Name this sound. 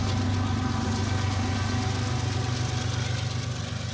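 freight train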